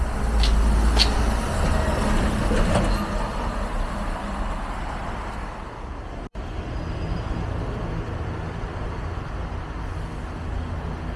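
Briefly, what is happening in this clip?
City road traffic: steady engine and tyre rumble.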